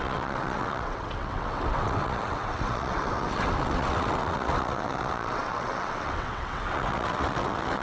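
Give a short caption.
Sea waves breaking on the shore.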